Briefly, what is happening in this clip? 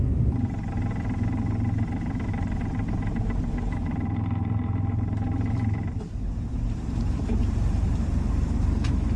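A fishing boat's engine running, a steady low rumble.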